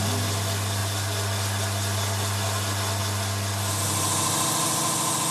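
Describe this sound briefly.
Electric stone-cutting circular saw running with a steady low hum and hiss.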